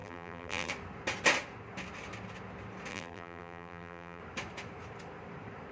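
Light clicks and clatter of small metal parts being handled and fitted into an LPG kit's pressure reducer, spaced a second or so apart, the sharpest about a second in. A faint steady hum lies underneath.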